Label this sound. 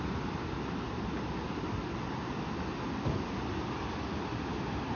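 wind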